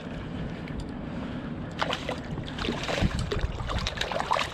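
A hooked smallmouth bass splashing and thrashing at the water's surface beside a kayak as it is reeled in, over steady wind and lapping water. A rapid run of splashes starts about two seconds in.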